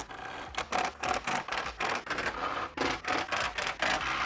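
Cordless power driver tightening small screws into a plastic car bumper, with a quick, irregular run of clicks and scraping.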